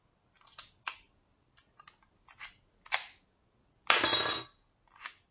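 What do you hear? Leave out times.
Sharp plastic-and-metal clicks and snaps as an all-metal folding mini Desert Eagle toy pistol is unfolded and cocked.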